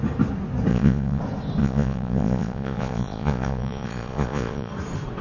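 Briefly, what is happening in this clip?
Miniature railway train running on its track: a steady low rumble with a scatter of small clicks and clatter from the wheels on the rails.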